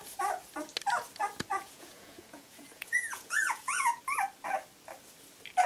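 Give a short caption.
Two-week-old Labrador retriever puppies crying in many short, high, falling squeaks and whines.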